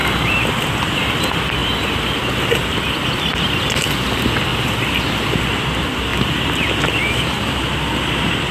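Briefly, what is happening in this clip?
A goat chewing a mouthful of bread close by: irregular soft crunching clicks from its jaws. Faint bird chirps sound in the background.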